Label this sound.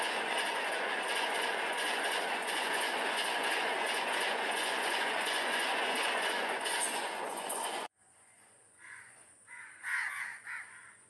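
train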